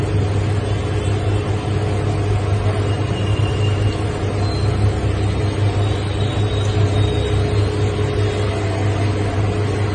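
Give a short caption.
A steady low hum with no distinct events, and faint high tones now and then.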